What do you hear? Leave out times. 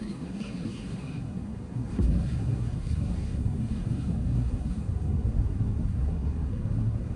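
Wind buffeting the microphone, a steady low rumble.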